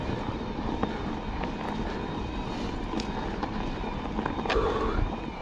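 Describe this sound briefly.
E-mountain bike climbing a dirt trail: tyres rolling over the ground and wind rushing over the microphone in a steady rumble, with a faint steady whine and a few knocks and rattles from the bike over bumps.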